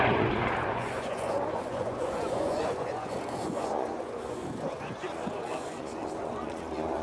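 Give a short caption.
Grumman F7F Tigercat's twin Pratt & Whitney R-2800 radial engines at takeoff power, a deep rumble on the takeoff roll.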